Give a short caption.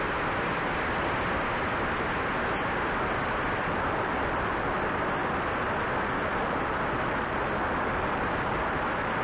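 Loud rushing airflow on the microphone of a camera mounted on a flying ParkZone T-28 Trojan RC plane, mixed with a faint steady whine from its electric motor and propeller.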